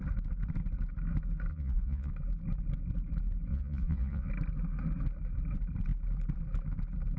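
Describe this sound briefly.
Steady, loud rumble of riding fast along a dirt trail: wind and vibration on a mounted camera, peppered with many small knocks from bumps, with no rising or falling engine pitch.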